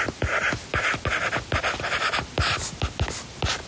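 Stylus writing on a tablet: short scratchy strokes broken by sharp taps as the pen tip touches down and lifts, several a second.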